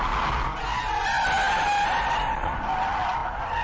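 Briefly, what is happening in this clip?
Car tyres screeching in a long skid as a car spins out, over steady road noise.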